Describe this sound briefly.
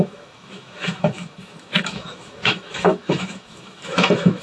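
Bread dough being kneaded by hand on a wooden tabletop.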